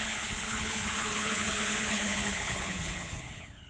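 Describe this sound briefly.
Electric brushless motors and APC propellers of a Titan Dynamics Narwhal VTOL aircraft in hover, a steady propeller drone and whine that grows louder as the aircraft comes close.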